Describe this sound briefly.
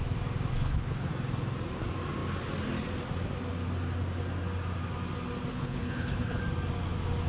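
Motor scooter's small engine running while being ridden along a city street, its low note shifting a few times with speed, mixed with road and traffic noise and a few brief swells of hiss from passing vehicles.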